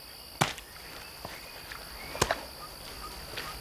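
Open-country ambience: a steady high-pitched insect drone, with two sharp knocks about two seconds apart and a few faint chirps.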